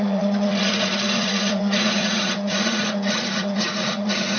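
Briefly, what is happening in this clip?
Wood lathe running with a steady motor hum while a long turning tool cuts into a large spinning log.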